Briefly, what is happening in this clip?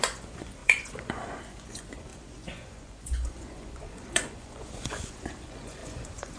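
Close-miked chewing and wet mouth sounds of two people eating fufu with okra soup and fried fish by hand.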